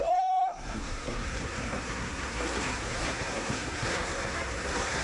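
Water rushing and splashing around a rider inside an enclosed water slide tube, a steady loud wash of noise. A man gives one short loud yell about half a second in.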